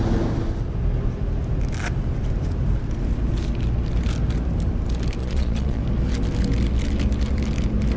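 Yamaha Fazer 600's inline-four engine running steadily under way, with wind noise rushing over the helmet camera's microphone.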